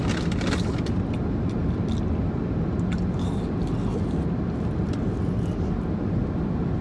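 Steady low rumble inside a parked car's cabin, with a few faint clicks and rustles as fries are picked out of paper packaging and eaten.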